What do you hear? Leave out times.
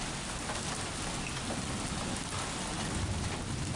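Steady rain hissing down.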